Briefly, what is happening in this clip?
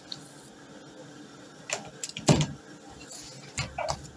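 A few separate knocks and thumps of kitchen handling while bread dough is being shaped and set down.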